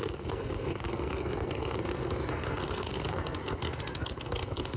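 Fireworks barrage: a dense, continuous rumble of launches and bursts overlaid with many sharp crackling pops, the crackles coming thicker near the end.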